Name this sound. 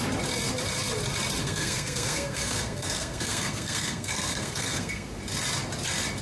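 chain hoist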